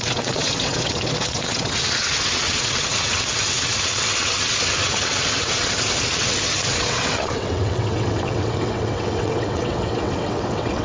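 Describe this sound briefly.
Broth bubbling at a hard boil in an electric hotpot alongside chicken wings sizzling on its grill plate.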